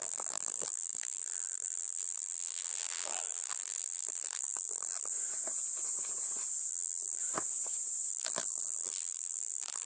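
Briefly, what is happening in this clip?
A steady, high-pitched chorus of insects such as crickets runs throughout.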